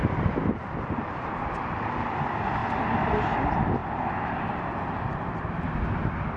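Steady distant engine noise, swelling a little and easing off about three and a half seconds in.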